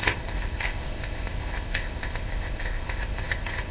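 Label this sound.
screwdriver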